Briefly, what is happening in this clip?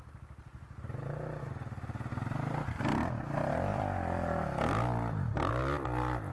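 Enduro dirt bike engines revving hard as the bikes push through a muddy creek.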